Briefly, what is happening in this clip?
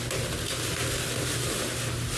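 Thin plastic bags and disposable plastic gloves rustling and crinkling as a bag is twisted and knotted shut.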